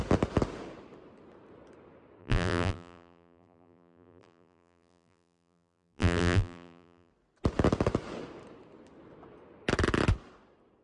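Multi-shot firework cake firing five quick volleys of sharp reports a few seconds apart. Each volley trails off into a fading hiss.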